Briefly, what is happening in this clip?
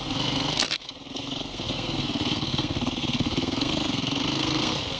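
Off-road motorcycle engine running under load, revs rising and falling continually as it rides a rough trail.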